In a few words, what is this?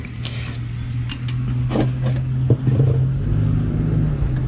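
engine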